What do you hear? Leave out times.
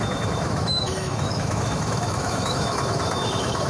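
Steady rumble of street traffic.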